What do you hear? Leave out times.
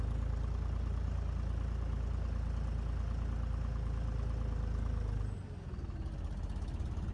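Deutz-Fahr tractor's diesel engine running steadily under way on a dirt track, heard from the seat over the hood.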